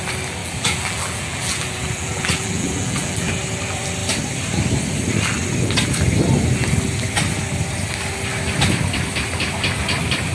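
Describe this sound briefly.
Footsteps and camera handling noise of someone walking on open ground, over a steady low rumble, with scattered light clicks throughout.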